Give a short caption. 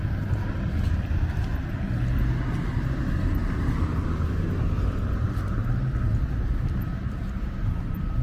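Street ambience: a steady low rumble of road traffic.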